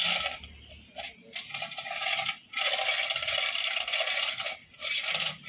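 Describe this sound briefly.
Hand-chain hoist (chain block) being pulled while lifting an engine.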